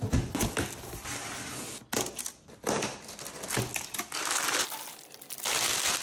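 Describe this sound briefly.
Clear plastic packaging being cut with scissors and handled, with several sharp knocks of the package and panels.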